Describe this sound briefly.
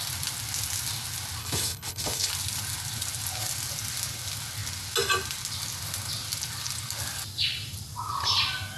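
Egg-dipped bread slices frying in butter in a non-stick pan: a steady sizzle with fine crackling.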